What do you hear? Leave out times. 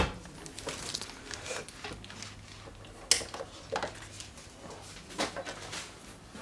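Handling clatter from a Xiaomi Mi Body Composition Scale 2 and its plastic battery cover being unclipped: a string of knocks, taps and plastic clicks.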